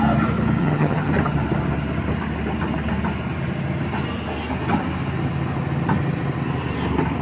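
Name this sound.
excavator engine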